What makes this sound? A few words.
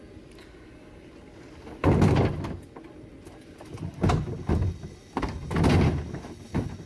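trash bin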